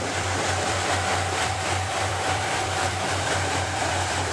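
Motorboat engine running at a steady cruising speed, with a low pulsing hum and a steady higher whine over a constant rush of wind and water.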